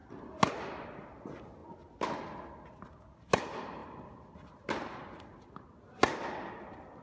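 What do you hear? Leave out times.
Tennis rally.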